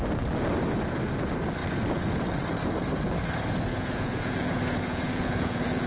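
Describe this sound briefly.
Go-kart's Briggs & Stratton engine running close up while the kart is driven, its pitch climbing and dropping several times as it speeds up and slows, over a constant noisy rush.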